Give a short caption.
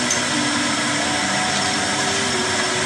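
Steady hum and hiss of a running household machine.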